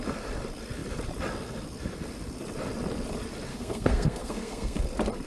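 Mountain bike rolling fast down a dirt singletrack: steady low rumble of tyres and air over the camera's microphone, with the bike rattling and a few sharp knocks over bumps, the loudest about four seconds in.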